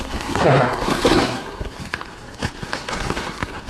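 Plastic packaging crinkling and rustling as a frozen English-muffin breakfast sandwich is pulled out of its bag, loudest about a second in, followed by scattered small crackles.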